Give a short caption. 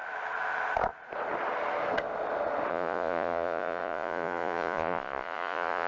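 Powered parachute's engine and propeller running steadily in cruise flight, a continuous drone.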